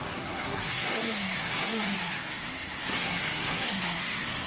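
An engine revving up and down over and over, its pitch rising and falling about once a second, over steady background noise.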